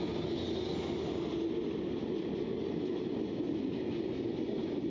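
A JR Freight container train rolls close past: a towed, unpowered DE10 diesel locomotive and then loaded container flat wagons. Their wheels on the rails make a loud, steady rumble.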